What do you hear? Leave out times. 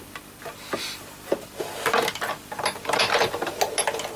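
Sigamay Big Shot die-cutting machine and its clear plastic cutting plates and magnetic platform being handled and moved across a craft table.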